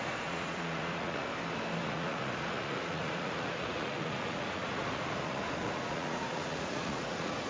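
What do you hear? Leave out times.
Tandem rotors of large scale model CH-47 Chinook helicopters turning on the ground.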